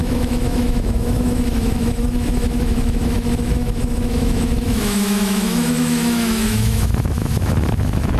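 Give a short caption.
DJI F450 quadcopter's brushless motors and propellers whining steadily in flight, over wind noise.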